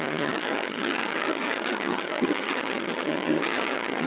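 Rally car driven hard on a tarmac stage, heard from inside the cabin: steady engine and road noise, with a couple of short knocks in the second half.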